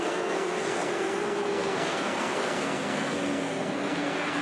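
Dirt-track race truck engines running hard around the oval, loud and steady, their pitch falling about two seconds in.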